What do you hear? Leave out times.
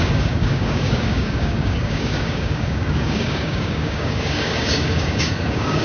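Double-stack container cars of an intermodal freight train rolling past at speed: a steady rumble of wheels on the rails, with a few sharp clicks now and then.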